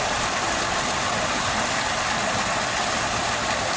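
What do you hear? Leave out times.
Small waterfall pouring into a stream pool: a steady, even rush of falling water.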